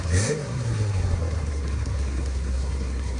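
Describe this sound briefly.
Air-cooled Porsche 911 flat-six engine being blipped, about five sharp rises and falls in revs between stretches of steady low-speed running as the car pulls away and drives off.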